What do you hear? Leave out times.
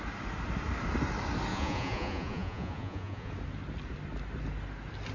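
Road traffic on a city street heard from a moving bicycle, with vehicles passing.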